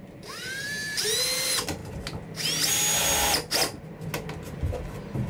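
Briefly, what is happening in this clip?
Cordless drill driving into 2x4 wood in several short, faint runs.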